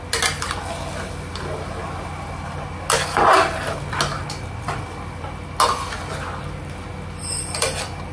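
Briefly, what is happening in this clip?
Metal spoon stirring rice and chicken in a pressure cooker pot, with scattered scrapes and clinks against the pot.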